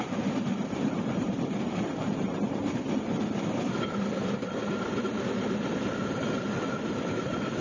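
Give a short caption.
Railway motor trolley running at speed along the track: a loud, steady running noise of its motor and steel wheels on the rails.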